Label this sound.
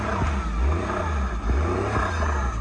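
truck engine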